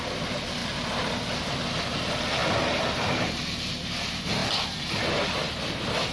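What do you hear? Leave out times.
Fire engine's pump running steadily under the rushing hiss of a hose jet spraying water onto a burning vehicle.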